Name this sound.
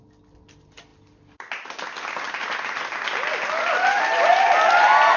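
crowd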